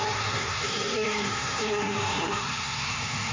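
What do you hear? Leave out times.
Dremel rotary tool with a cut-off wheel running at top speed with a steady high whine.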